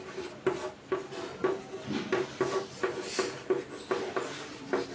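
Chalk writing on a chalkboard: an irregular run of short taps and scrapes, a few each second, as the letters are formed.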